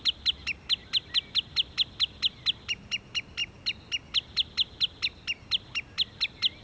I made this recording simultaneously with John, ca 50 meters from his mics. My mics were appointed east or north. I hoped that a wader we saw earlier, will come near mics. He did, but maybe too near :) In Johns recording the piping of the wader is not so loud.